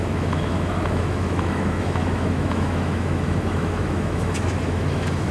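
Hushed tennis-court ambience with a steady low hum and faint crowd murmur while a serve is awaited. Near the end come sharp racquet-on-ball hits of the serve and return, with the noise level jumping as the rally starts.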